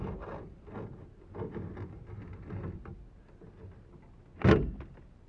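Handling noises in a boat as a rope is worked: irregular scraping and rustling for about three seconds, then one loud knock about four and a half seconds in.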